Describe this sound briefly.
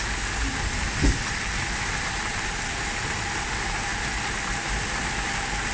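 Steam locomotive David Lloyd George, a Ffestiniog Railway double Fairlie, standing and hissing steam in the rain.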